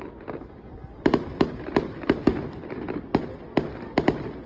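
Fireworks going off: a quieter first second, then a rapid string of sharp bangs, about two or three a second.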